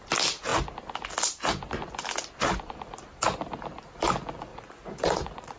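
Icy-jelly mix slime being squished and poked by hand, giving a series of sharp crackling pops about once a second.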